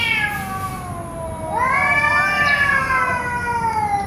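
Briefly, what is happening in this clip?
Domestic cats squaring off, yowling: about five long, drawn-out wavering moans that rise and fall in pitch, with short pauses between them, the warning calls that come before a cat fight.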